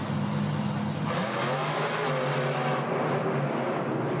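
Monster truck engines running hard during a race; the engine note drops about one and a half seconds in, then holds steady.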